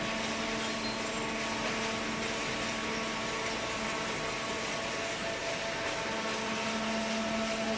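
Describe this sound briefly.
Hydraulic cardboard baler and its belt feed conveyor running: a steady machine hum with a constant whine over a hiss.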